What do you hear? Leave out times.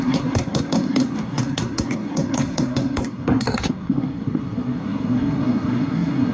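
Scattered clinks and taps of glass and metal.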